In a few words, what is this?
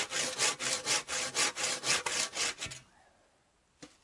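handsaw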